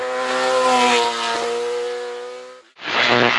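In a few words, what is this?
car engine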